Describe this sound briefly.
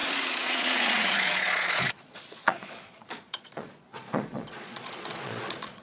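A torch flame hissing steadily on a brass tube.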